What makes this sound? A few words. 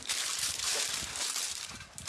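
plastic bag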